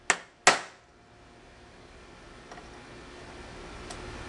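A mallet strikes a steel T-handle reamer twice, less than half a second apart, in sharp metal-ringing blows. The reamer is being driven into the centre of a broken bolt to dent it as a starting point for drilling. After that, a steady hiss slowly grows louder.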